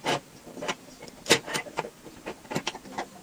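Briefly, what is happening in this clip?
Irregular small clicks, taps and scrapes of a metal construction-kit quad bike's perforated metal strips, axles and plastic parts being handled while a plastic wheel is fitted onto an axle.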